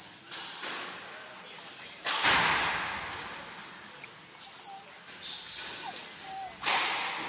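Squash rally in a walled court: sharp strikes of the ball off rackets and walls, each ringing on in the court's echo, with short high squeaks of shoes on the court floor between them. The loudest hit comes about two seconds in.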